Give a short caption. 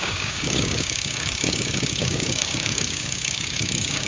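Pedal bicycle being ridden along a road, picked up by a handlebar-mounted camera: a low, steady tyre-and-road rumble and hiss with an occasional faint tick or rattle from the bike.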